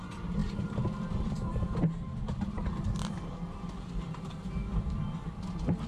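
Steady low rumble of a moving vehicle heard from inside, with frequent rattling clicks.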